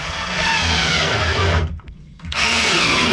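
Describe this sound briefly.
Cordless drill boring into a wooden frame.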